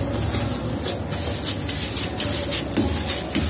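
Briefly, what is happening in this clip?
Hand kneading and rubbing khoya against a stainless-steel plate, working it smooth like dough: a continuous soft rubbing and scraping with scattered light taps.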